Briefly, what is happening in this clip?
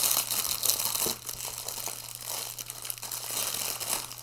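Clear plastic packaging bag crinkling and rustling as an item is pulled out of a cardboard box and unwrapped, in irregular bursts that grow louder in places.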